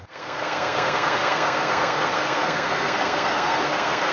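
Pool pump driven by a Century V-Green variable-speed motor running steadily: an even rushing, water-like noise with a faint steady hum, coming up over about the first second.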